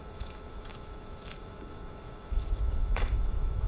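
Stones being set down in a ring on dry dirt for a fire pit: a few light clicks and scrapes, then one sharp knock of stone on stone about three seconds in. A low rumble comes in about halfway.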